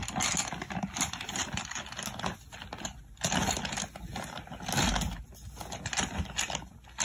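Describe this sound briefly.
Paper sheets being handled and shuffled, with irregular rustles and scrapes.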